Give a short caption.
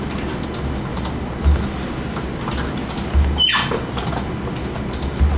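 Computer keyboard keys and mouse clicks tapping here and there.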